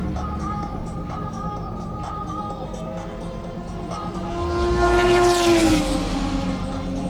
british motorcycle grand prix 2022 ... moto two free practice three ... bridge on wellington straight ... dpa 4060s clipped to bag to zoom h5 ... plus disco ...
6 August 2022, ~11:00